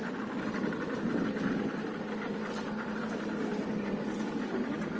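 Motorboat engine running steadily, an even drone with no change in speed.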